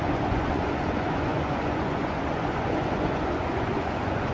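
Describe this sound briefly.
Shallow stream running over stones, a steady rushing of water.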